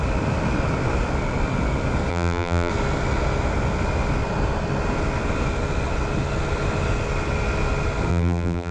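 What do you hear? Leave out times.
Honda Ruckus scooter's 49cc four-stroke single-cylinder engine running at a steady cruise, an even drone, with wind rushing over the microphone.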